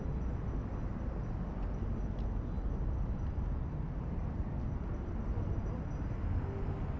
A stroll down State street in front of Macy's
IL, USA, 28 November 2013, 12:00